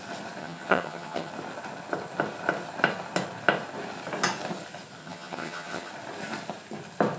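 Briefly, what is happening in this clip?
Wooden spatula stirring strawberry jam in a stainless steel saucepan.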